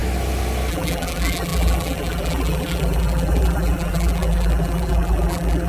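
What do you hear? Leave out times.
Preet 5049 tractor's diesel engine running steadily under load as it pulls a full-open disc harrow through the soil.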